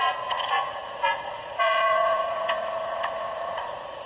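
Steam engine whistles heard through a television's speaker: three short toots, then one long steady whistle lasting about two seconds.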